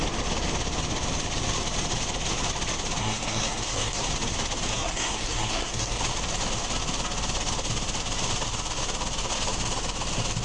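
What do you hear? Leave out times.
Svedala mobile crushing and screening plant running, with its crusher, screen and conveyors working rock.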